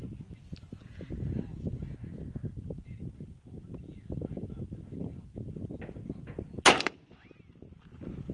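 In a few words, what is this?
rifle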